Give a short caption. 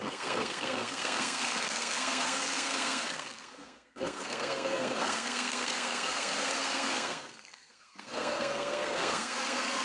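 Optimum G2.1 high-speed blender running its sauces preset on a thick curry-sauce mixture, the motor speeding up and easing off in cycles.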